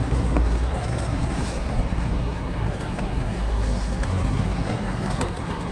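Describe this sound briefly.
Steady rush of flowing river water.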